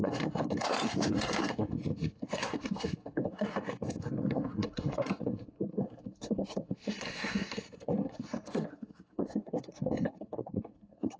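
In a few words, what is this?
chain drive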